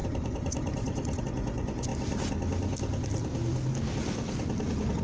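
Isuzu Erga city bus's four-cylinder diesel engine idling steadily, with a few faint clicks.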